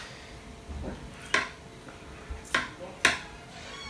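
A handful of light, scattered clicks and taps from a fork and hot boiled potatoes being handled while the skins are peeled off by hand.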